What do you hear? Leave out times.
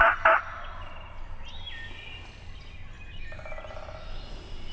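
Turkey yelping.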